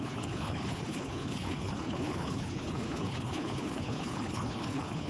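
Jacuzzi jets running: a steady rush of bubbling, churning water.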